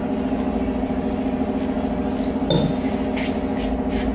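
A stainless steel tumbler is set down on a stone countertop with a single sharp metallic clink about two-thirds of the way in. Soft rubbing follows as a hand starts mixing flour in a bowl, over a steady low hum.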